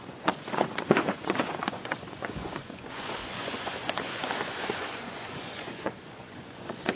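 Large sheet of folded paper crackling and rustling as a human-sized paper boat is shuffled over grass toward the water: a run of sharp crinkles, a softer sliding hiss in the middle, then more crinkles near the end.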